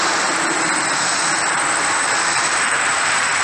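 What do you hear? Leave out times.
Beeswax overheated in a stainless steel bowl on an electric burner, sizzling with a steady hiss as it smokes toward its flash point and begins to boil.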